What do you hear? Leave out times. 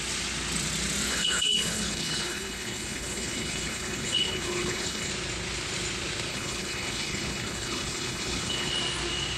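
Steady engine and road noise from inside a moving car.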